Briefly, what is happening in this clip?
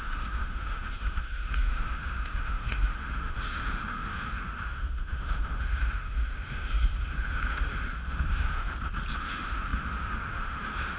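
Wind rushing over a moving action-camera microphone as it travels with short track speed skaters around the rink, with a steady hum underneath and faint scrapes of skate blades on the ice now and then.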